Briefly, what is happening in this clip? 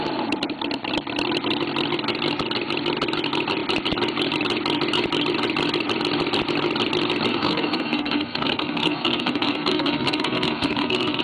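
Small kids' quad engine coming up to speed.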